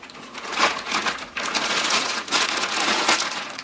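Clear plastic bag crinkling and rustling in irregular bursts as a shotgun wrapped in it is handled and lifted out of its box.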